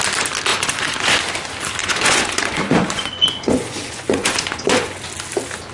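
Large plastic Ziploc freezer bag crinkling and rustling as it is handled and opened for seasoned ground sausage meat, with a few soft knocks past the middle as the meat is scooped in.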